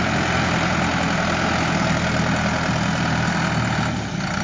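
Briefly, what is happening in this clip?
CLAAS Talos 240 tractor's 95 hp diesel engine running steadily as the tractor drives across a field.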